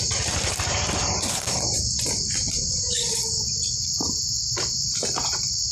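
Steady high-pitched chorus of insects, with rustling and scattered clicks in the undergrowth.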